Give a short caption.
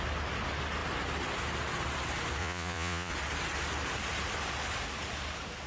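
Sewage water gushing into a river.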